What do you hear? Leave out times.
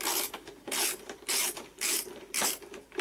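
Ratcheting screwdriver backing a screw out of a Dyson vacuum cleaner's plastic housing.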